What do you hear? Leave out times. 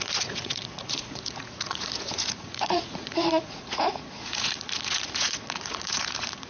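Fabric crinkle toy crinkling as it is handled, a long run of small crackles.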